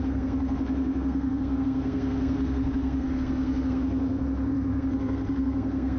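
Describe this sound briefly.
Amphibious ultralight gyroplane in cruising flight: its engine runs at a constant power setting, a steady drone with one strong hum and a low rumble of air and rotor underneath.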